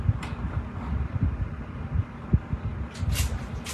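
Soft low thuds and knocks of hands rummaging through a basket of crafting supplies, with a few light clicks, two of them near the end.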